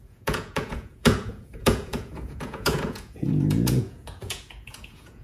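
Irregular sharp clicks and taps, about two a second, of a screwdriver working screws in the metal chassis of an all-in-one computer. A short low hum-like sound comes about three and a half seconds in.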